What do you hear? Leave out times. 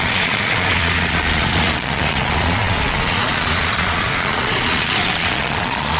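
Two vehicles passing one after the other on a rain-soaked road, their tyres hissing through the surface water.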